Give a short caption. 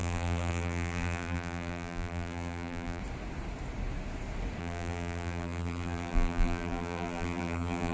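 Alstom Citadis 405 tram approaching and braking into a stop.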